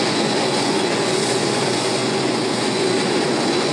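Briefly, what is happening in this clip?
Airbus A380-800's four jet engines running at taxi power.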